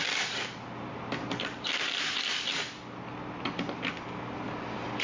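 Cordless power driver running in short bursts as it backs the bolts out of a wheelchair gearbox cover, with a few short clicks of metal parts near the end.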